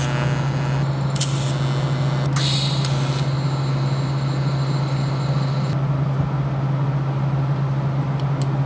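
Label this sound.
welder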